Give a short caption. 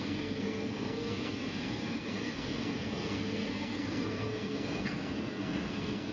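Union Pacific intermodal freight train of container and trailer cars rolling past at speed.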